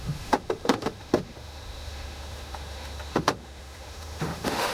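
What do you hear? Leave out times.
Gear being stowed on a wooden shelf: a handful of sharp knocks and clicks as a rice cooker and small items are pushed into place.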